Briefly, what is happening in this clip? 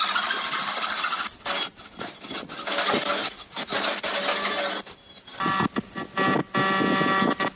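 A wooden frame bow saw cutting through a board by hand, a steady rasping of back-and-forth strokes.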